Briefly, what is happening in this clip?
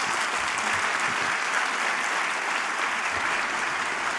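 A large audience applauding.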